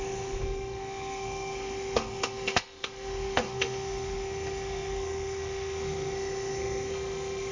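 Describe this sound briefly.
Geka hydraulic ironworker running, its hydraulic pump giving a steady hum.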